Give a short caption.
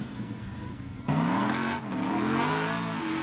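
Formula Offroad buggy engines revving hard. The pitch climbs and drops again and again as the wheels spin in loose dirt on a steep hill climb.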